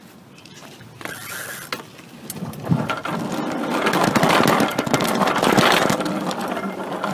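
Rapid mechanical clicking and rattling, building up about two and a half seconds in and loudest just past the middle before easing off.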